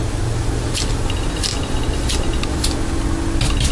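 Paintbrush bristles being flicked with a fingertip to splatter paint, each flick a sharp tick: about once every half-second to second, then three quick ones close together near the end.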